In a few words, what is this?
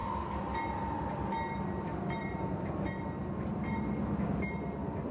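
freight train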